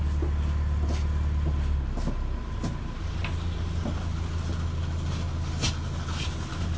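Inside an Alexander Dennis Enviro400H MMC hybrid double-decker bus under way: the steady low drone of its drivetrain, which drops and changes about two seconds in, with scattered rattles and knocks from the body and fittings.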